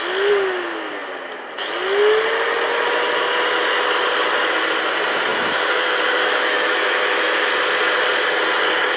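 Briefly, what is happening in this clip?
Harbor Freight angle grinder with an abrasive disc: a short burst that rises and falls in pitch.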